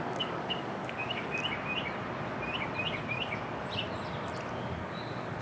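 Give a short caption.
A songbird chirping.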